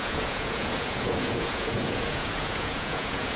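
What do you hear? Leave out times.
Steady rain, an even hiss, with low rumbles that swell and fade several times.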